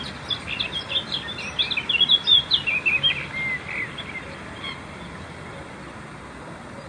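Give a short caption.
Small songbirds chirping and trilling in short, high phrases over a quiet background.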